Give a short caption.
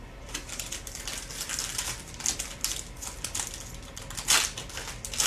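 Foil trading-card pack wrappers being torn open and crinkled by hand.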